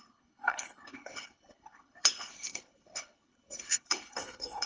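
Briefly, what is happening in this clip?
Metal spoon clinking and scraping against a ceramic bowl in irregular taps as someone eats from it.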